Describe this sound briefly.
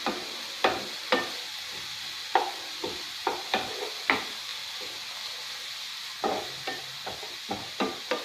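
Chopped onions sizzling in hot oil while a wooden spatula stirs them, tapping and scraping against the pan in irregular knocks over a steady hiss.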